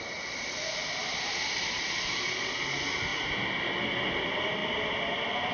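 Tsukuba Express TX-2000 series electric train pulling out of the station and accelerating away, with steady running noise and a faint rising whine from its traction motors.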